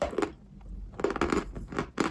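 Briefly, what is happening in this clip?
Close-miked chewing of dry chalk.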